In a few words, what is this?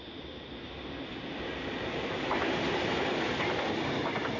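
diesel locomotive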